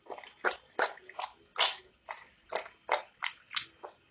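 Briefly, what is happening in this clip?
Water from a tap splashing irregularly into an Armitage Shanks Portman ceramic sink as a hand is held and moved under the flow.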